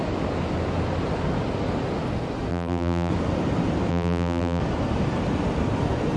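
Mountain stream water rushing steadily.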